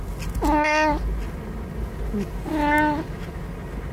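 A domestic cat meowing twice, about two seconds apart. Both are short, even-pitched meows, and the first is louder.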